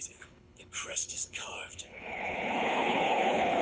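Audio of the anime episode playing: faint fragments of dialogue, then from about halfway a steady rushing noise that swells up and holds.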